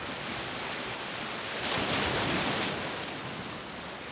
Hiddensee, Deutschland - Hiddensee - waves hitting rocks, stiff breeze
Hiddensee - waves hitting rocks, stiff breeze. [I used the Hi-MD recorder Sony MZ-NH900 with external microphone Beyerdynamic MCE 82 with windshield and fur]